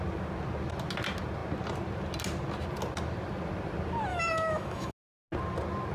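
A domestic cat meows once, about four seconds in: a single meow that falls in pitch. Before it come a few sharp clicks, about one second and two and a half seconds in.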